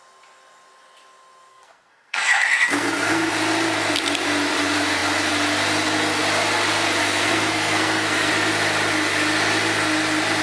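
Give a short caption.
2015 Suzuki GSX-R750's inline-four engine with an aftermarket exhaust: a few faint clicks.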